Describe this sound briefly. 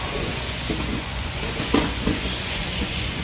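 Scattered plastic clicks and knocks of parts being handled and pulled from a Konica Minolta bizhub C308 colour copier, over a steady hiss and low hum.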